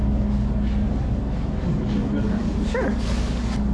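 Steady low hum in a café dining room, with a single short high whine that falls in pitch about three seconds in.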